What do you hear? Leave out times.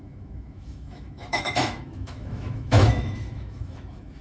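Glass quart canning jars being set down on a kitchen counter, a series of clinks and knocks.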